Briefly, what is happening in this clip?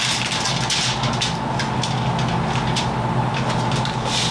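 Sharp knife scoring the skin of a whole scaled red snapper lying on aluminium foil: irregular crackly slicing and scraping, with the foil crinkling under the fish, over a steady low hum.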